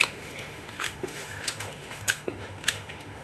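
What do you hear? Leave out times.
A person chewing food close to the microphone, with small wet mouth clicks throughout.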